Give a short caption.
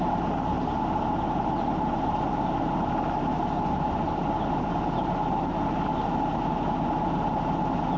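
Car driving: steady engine and road noise with a constant mid-pitched hum and low rumble.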